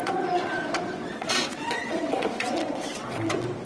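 Concert-hall noise while the band is not playing: scattered clicks and knocks, as of instruments and chairs being handled, with faint murmuring voices.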